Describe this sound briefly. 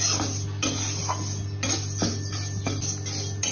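Flat metal spatula scraping and knocking against a metal kadai as dry split moong dal is stirred and roasted, the grains rattling across the pan, in irregular strokes.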